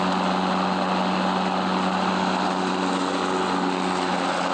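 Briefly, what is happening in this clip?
Earthwise 24-volt cordless electric lawn mower starting up.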